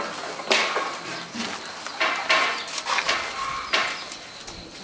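Irregular sharp clicks and knocks of floor-tiling work: a trowel and ceramic tiles being knocked and set into mortar.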